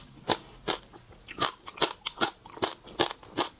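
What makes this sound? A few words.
passion fruit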